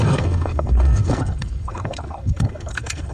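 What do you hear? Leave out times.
Plastic casing and motor unit of a handheld vacuum cleaner being handled and fitted together.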